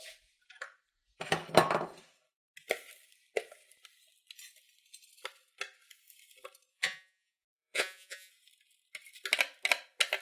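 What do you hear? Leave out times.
A metal spoon scraping and tapping against a plastic food processor bowl as buttery cookie crumbs are tipped into a glass baking dish.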